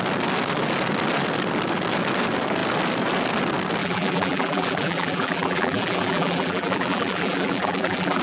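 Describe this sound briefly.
Drifter ultralight aircraft's engine running steadily in flight, with wind rushing over the microphone.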